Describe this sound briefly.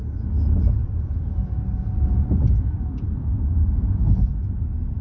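Road noise inside the cabin of a moving car: a steady low rumble of tyres and engine.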